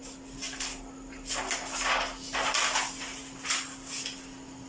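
A handful of short, irregular scuffs and rustles from a person moving about and handling things at a whiteboard, over a steady electrical hum.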